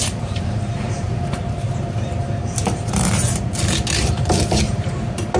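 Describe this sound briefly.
A large knife rasping through the fringe fins of a whole halibut on a plastic chopping board, in several short scraping strokes.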